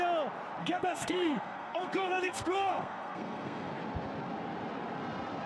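A man's voice shouting excitedly in long, high-pitched drawn-out cries over steady stadium crowd noise. The shouting stops about two and a half seconds in, leaving only the crowd noise.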